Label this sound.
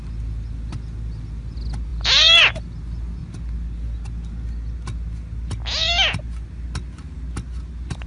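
cat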